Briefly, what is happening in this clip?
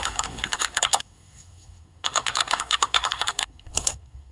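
Typing on a keyboard.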